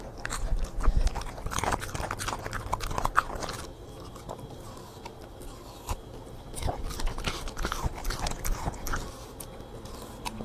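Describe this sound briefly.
A corgi chewing and crunching its food, with irregular bites and crunches and a few brief pauses.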